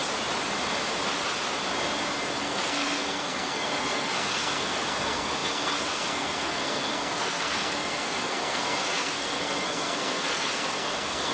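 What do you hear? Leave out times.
Factory conveyor and packaging machinery for chocolate bars running: a steady rushing drone with faint steady hum tones in it.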